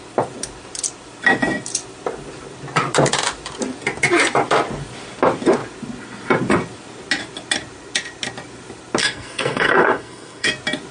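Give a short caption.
Irregular clicks, clinks and knocks as the metal case and internal parts of an Ibanez DE7 delay guitar pedal are handled and taken apart, with a screwdriver set down on the wooden bench.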